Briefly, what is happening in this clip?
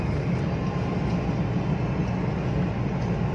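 Steady rumble of a car driving along a road, heard from inside its cabin: engine and tyre noise with no marked changes.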